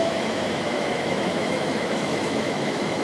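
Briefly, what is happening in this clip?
Mitsubishi Crystal Mover rubber-tyred light-rail car running in and pulling into the station platform, with a whine that falls in pitch as it slows.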